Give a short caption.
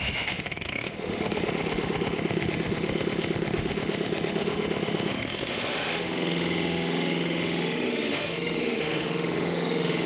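Kubota four-cylinder diesel engine, just rebuilt with new piston rings, running on the bench.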